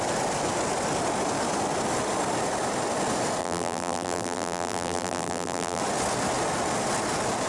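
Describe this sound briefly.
Steady, unbroken drone of an ultralight flying boat's engine and propeller in flight, mixed with rushing air.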